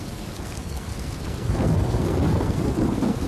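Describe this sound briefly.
Thunderstorm: rain falling steadily as an even hiss, with thunder rumbling low several times.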